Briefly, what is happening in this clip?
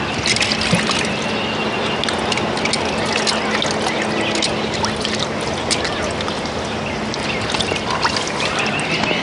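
Water splashing and trickling as a man washes his face by hand, with many small drips and splashes. Birds call now and then.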